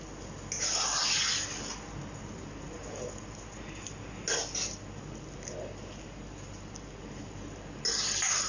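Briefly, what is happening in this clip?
Thick banana cake batter being stirred in a stainless steel bowl: about five short, irregular scraping strokes, with quiet between them.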